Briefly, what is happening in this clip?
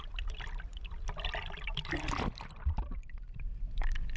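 Water sloshing and splashing against a GoPro housing at the sea surface.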